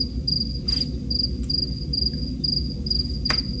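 Insect chirping steadily, a short high chirp repeated about three times a second, over a steady low hum. A few faint clicks, the sharpest about three and a half seconds in.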